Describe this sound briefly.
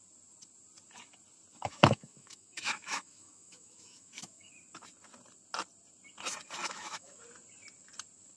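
Handling noises as styrofoam blocks and a hot glue gun are worked by hand: scattered clicks, knocks and short crackly scrapes.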